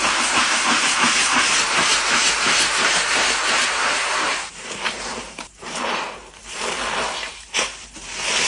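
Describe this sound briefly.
Sponge scrubbing a foam-covered black kitchen sink.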